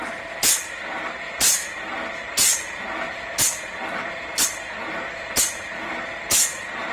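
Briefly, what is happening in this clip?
Automatic saw-blade sharpening machine running.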